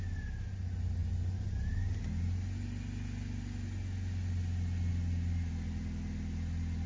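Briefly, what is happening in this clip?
Honda D16Y8 1.6-litre SOHC VTEC four-cylinder in a 4th-gen Civic idling just after a cold start, heard from inside the cabin.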